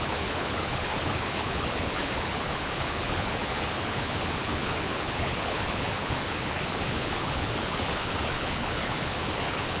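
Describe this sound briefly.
Steady, even hiss of pink noise that does not change in level or character: a noise bed of the kind laid under subliminal affirmation audio.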